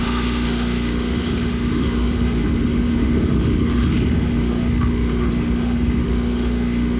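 Steady low hum of an idling engine or motor, unchanging throughout.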